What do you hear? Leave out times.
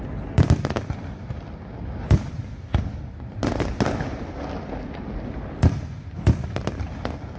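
Professional aerial fireworks display.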